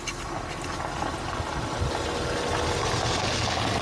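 Low rumble of a motor vehicle's engine growing steadily louder as it approaches, with a few faint scrapes of a fork stirring salad in an aluminium foil tray.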